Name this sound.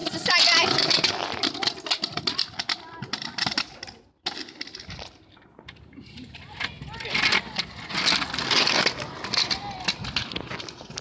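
kick scooter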